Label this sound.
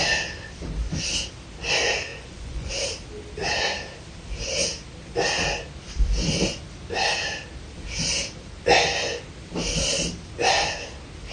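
breathing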